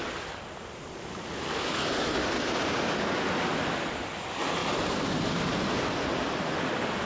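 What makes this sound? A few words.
ocean surf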